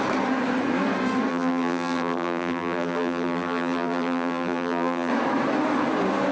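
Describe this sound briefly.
Engines of open-wheel dirt-track race cars running at speed around the oval, a steady drone that wavers a little in pitch.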